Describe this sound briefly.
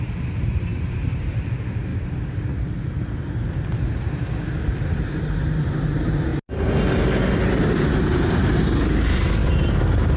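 Road traffic: a steady rumble of passing vehicles, with several short horn toots.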